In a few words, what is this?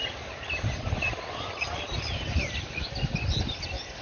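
bird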